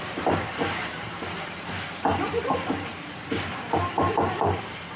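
Wooden spatula stirring and scraping a thick onion-masala paste frying in oil in a pan, over a steady faint sizzle, with irregular scrapes and taps of the spatula, several in quick succession about four seconds in.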